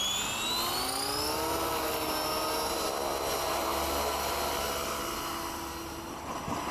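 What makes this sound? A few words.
RC helicopter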